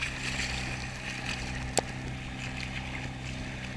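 A boat running across choppy open water, its hull slapping and splashing through the waves, with a steady low engine hum underneath. A single sharp click about two seconds in.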